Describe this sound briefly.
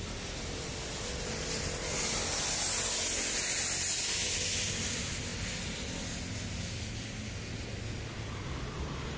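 Road traffic running steadily with a low rumble.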